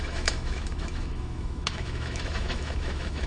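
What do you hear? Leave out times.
Chopped almonds shaken from a plastic bag into small glass mason jars: the bag crinkles, with scattered light ticks and rustles as the nut pieces fall.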